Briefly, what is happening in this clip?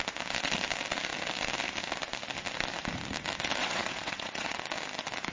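Firecrackers going off in a dense, continuous crackle of rapid bangs with no let-up. The recording is harsh and low in fidelity.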